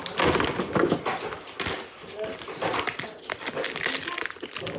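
Foil Pokémon booster pack wrapper crinkling and rustling in the hands, in many short crackly bursts.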